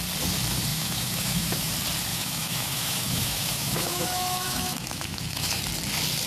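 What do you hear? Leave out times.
Food sizzling in a hot nonstick frying pan while it is stir-fried with a plastic spatula.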